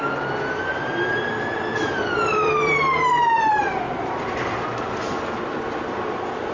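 Emergency vehicle siren heard from inside a bus, one wail cycle. The tone climbs slowly for about two seconds, then slides down over the next two seconds, loudest as it falls, before fading under the bus's steady running noise.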